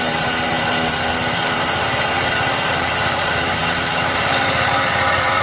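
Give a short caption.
Small motorcycle engine running steadily, driving a belt-powered grinding wheel mounted on the fuel tank.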